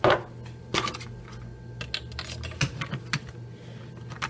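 Plastic bottles and caps handled on a countertop: a sharp knock about a quarter second in, the loudest sound, another about a second in, then a run of light clicks and taps as a trigger-sprayer head is fitted to a plastic spray bottle.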